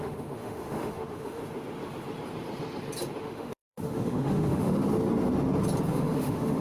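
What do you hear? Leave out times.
Medium-size diesel route bus running, heard from inside the cabin: engine note and road noise that shift in pitch as the bus drives.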